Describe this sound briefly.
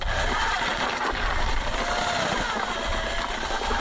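Water poured from a watering can into a bucket of lime, with a few knocks.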